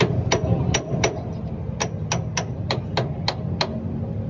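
Hammer strikes on steel at a Hino truck's rear differential pinion flange: sharp metallic taps about three a second, each with a short ring, over a steady low rumble.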